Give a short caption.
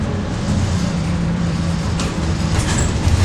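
Transbus Dart SLF single-deck bus heard from inside the saloon while under way.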